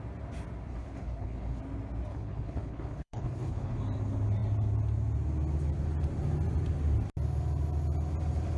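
Bus engine and road noise heard from inside the cabin of a moving bus, a steady low hum that grows stronger about a third of the way in. It is broken twice by abrupt silent gaps where the recording is cut.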